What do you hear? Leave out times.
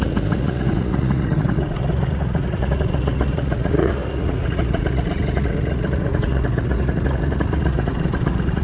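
Two-stroke scooter engines under way through traffic, running as a steady drone under wind noise.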